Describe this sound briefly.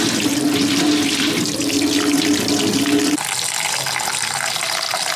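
Tap water running onto dried shrimp being rinsed in a wire-mesh strainer, with a low steady tone under the splashing.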